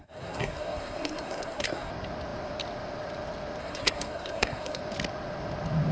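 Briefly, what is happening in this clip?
Scattered small clicks and taps as 3D-printed ABS parts and a small screwdriver are handled while a screw is driven in, over a steady low hum.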